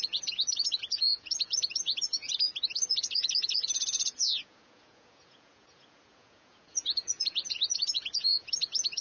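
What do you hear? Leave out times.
European goldfinch singing.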